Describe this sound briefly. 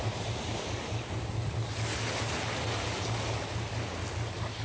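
Sea waves breaking and washing onto the shore at night.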